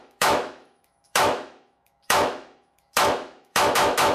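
FN 509 9mm pistol being fired during a live-fire test of its fitted trigger spring kit, about eight shots. Four shots come about a second apart, then a rapid string of four near the end, each with a short ringing tail off the range walls.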